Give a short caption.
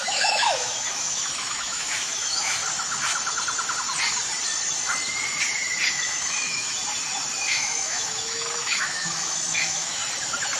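Outdoor ambience.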